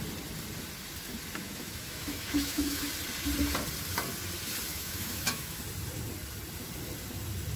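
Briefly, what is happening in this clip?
Cabbage, carrots and pork sizzling in a stainless steel wok as they are stir-fried with soy sauce.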